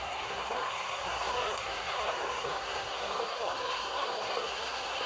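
Radio-controlled Huina dump truck driving over sand: its electric drive motor and gearbox give a steady whine over the crunch of the tyres.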